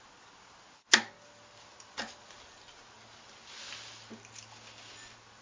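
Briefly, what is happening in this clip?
Sharp metal-on-metal clicks as a camshaft cap is set down and seated over the camshaft on a Subaru 2.5L cylinder head.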